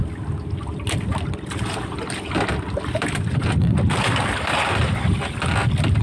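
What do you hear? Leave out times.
Wind buffeting the microphone and water slapping against the hull of a small wooden outrigger fishing boat at sea, in uneven gusts.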